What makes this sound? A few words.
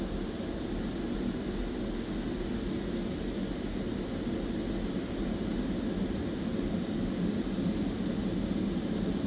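car wash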